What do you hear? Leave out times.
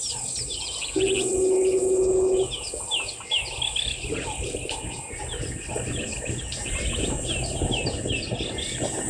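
Bushveld ambience of many small birds chirping, with a steady high insect drone underneath.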